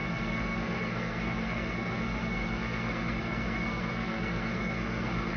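Steady background machine hum with a thin, high-pitched whine running along with it.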